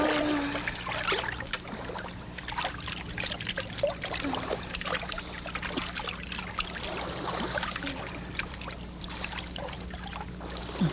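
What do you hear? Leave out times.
Water splashing and lapping around a wooden outrigger boat, with irregular small splashes and a steady low hum underneath.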